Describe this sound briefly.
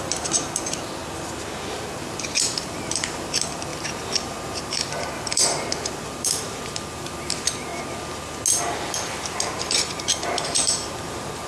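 Metal parts of an antique Singer sewing machine clicking as they are worked by hand.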